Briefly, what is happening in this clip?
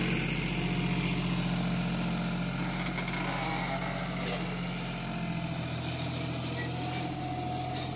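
John Deere 5105 tractor's three-cylinder diesel engine running steadily under load while pulling a potato planter.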